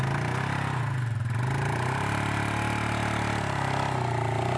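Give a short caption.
ATV engine running under load while towing a round hay bale on a chain. The engine note repeatedly dips and climbs again as the throttle is eased off and opened.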